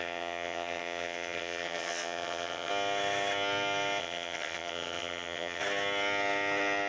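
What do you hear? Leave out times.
Corded electric hair clipper running with a steady buzz while it is passed through long hair to shave the head.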